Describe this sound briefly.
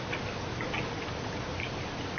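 Close-miked eating: soft, irregular wet mouth clicks and smacks of someone chewing.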